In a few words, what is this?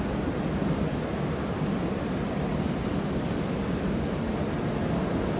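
ambient noise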